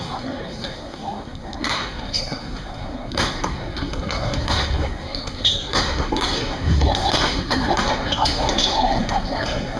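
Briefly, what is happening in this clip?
Badminton rackets striking a shuttlecock: a series of sharp, irregularly spaced hits over the murmur of voices in an echoing sports hall.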